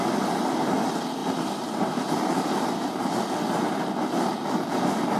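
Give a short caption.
Homemade petrol-air jeweller's torch burning with a steady rushing hiss.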